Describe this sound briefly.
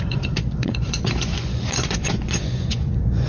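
Metal hand tools and sockets clinking and clattering as they are picked up and handled, a series of scattered short metallic clinks.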